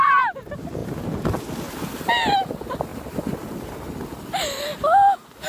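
Girls shrieking and squealing while sliding down a snow slope on inflatable snow tubes: one long shriek at the start, a short one midway and several near the end. Between them, a steady rush of wind on the microphone and the tube running over the snow.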